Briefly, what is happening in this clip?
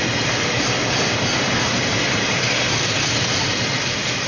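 Oil tank wagons of a freight train rolling past, their wheels clicking steadily over the rail joints.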